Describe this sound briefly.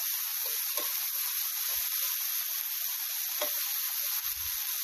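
Chunks of chicken with chopped onion and cherry tomatoes sizzling steadily in a nonstick frying pan, with a spatula now and then scraping and stirring them.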